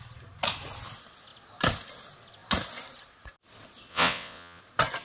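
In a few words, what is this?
chopping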